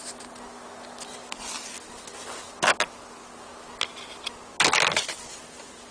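Handling noise: two short scuffs, the second longer, with a single click between them, over a faint steady hum.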